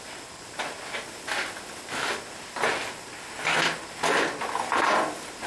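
Footsteps on the stony floor of a narrow rock-cut tunnel, scuffing at an irregular walking pace. The steps get louder from about three seconds in.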